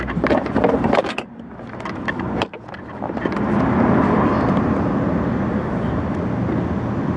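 A few plastic clicks and rattles as a car's cabin air filter is slid out of its housing behind the glovebox, then a steady background noise for the rest.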